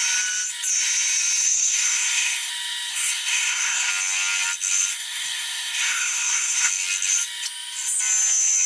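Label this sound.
metal lathe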